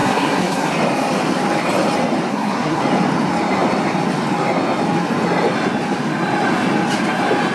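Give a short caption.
Freightliner container train passing close by.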